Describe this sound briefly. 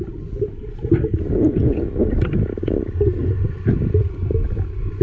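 Muffled underwater water noise picked up through a dive camera's housing.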